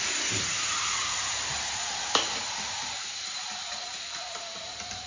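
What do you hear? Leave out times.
Air hissing out of an ATV tire through its open valve after the valve core is pulled, the tire deflating. The hiss starts suddenly and slowly fades as the pressure drops, with a faint whistle sliding lower in pitch.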